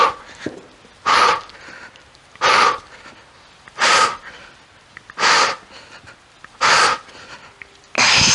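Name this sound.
breathing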